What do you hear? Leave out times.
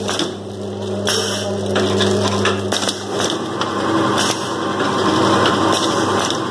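Vertical form-fill-seal pouch packing machine running, its sealing jaws and mechanism clacking in quick, uneven strokes over a steady low hum.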